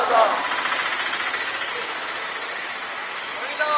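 Voices call out briefly at the start and again near the end. Between them a vehicle engine runs close by with a rapid, even pulse.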